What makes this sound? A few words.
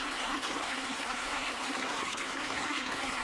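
water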